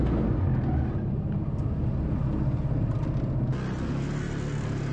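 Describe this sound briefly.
212cc 6.5 hp single-cylinder four-stroke small engine running steadily, driving the surface-drive boat along.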